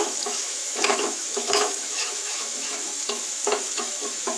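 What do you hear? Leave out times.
Steel spoon stirring and scraping around a small steel bowl, mixing spice paste with water, with irregular clinks against the metal over a steady high hiss.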